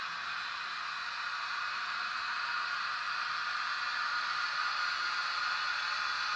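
Model train running on the layout track: a steady whirring rolling noise from the passing coaches' wheels on the rails, growing a little louder toward the end.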